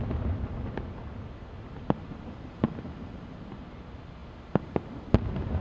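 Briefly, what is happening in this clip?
Aerial fireworks shells bursting in the sky.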